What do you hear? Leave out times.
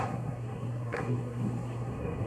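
Metal spoon knocking against a plastic mixing bowl as slime mixture is stirred.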